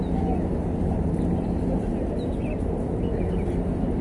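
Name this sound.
bird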